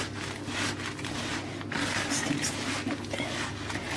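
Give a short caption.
Hands kneading a moist stuffing of coarse bulgur, minced meat and herbs in a plastic bowl: a run of soft, short, irregular rubbing and squishing noises.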